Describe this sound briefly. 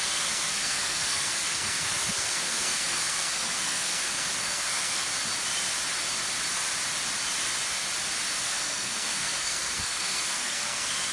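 High-pressure water spraying from an automated touchless truck wash's nozzle arches.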